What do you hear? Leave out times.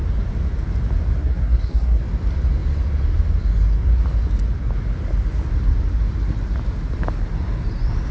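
Outdoor background noise: a steady low rumble.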